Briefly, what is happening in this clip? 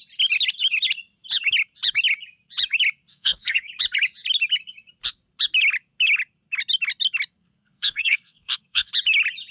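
Sooty-headed bulbul singing in full, fast voice.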